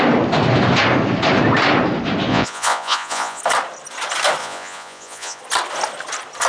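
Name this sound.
poultry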